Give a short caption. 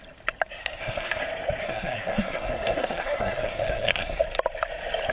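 Underwater sound through a submerged action camera in a swimming pool: a steady muffled rushing and bubbling of water, with scattered clicks and knocks as swimmers kick and move past.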